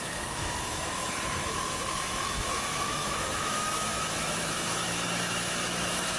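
Electric drive of a large Vario CH-47 Chinook scale model tandem-rotor helicopter whining, the pitch rising slowly as the rotors spool up on the ground. A steady low hum joins in about halfway through.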